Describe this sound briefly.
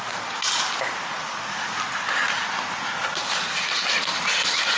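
Soccer ball being touched and kicked on grass: a scatter of sharp knocks.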